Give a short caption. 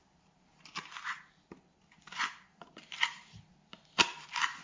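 Putty knife scraping filler along a plaster wall at the baseboard: several short rough strokes with a few small clicks.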